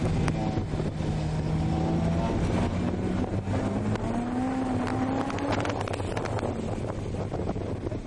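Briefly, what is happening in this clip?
Honda S2000's four-cylinder engine heard from the open-top cabin under hard acceleration on track. The revs climb and drop repeatedly with each pull and gearshift.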